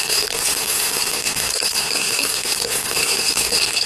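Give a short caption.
Rain falling, with many drops tapping sharply on the camera's case close to the microphone.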